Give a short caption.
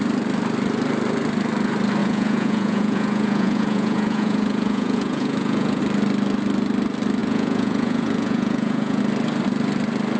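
Riding lawn mower's engine running at a steady speed, a constant low hum that holds even.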